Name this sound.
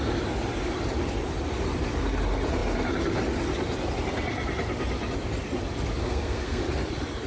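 freight train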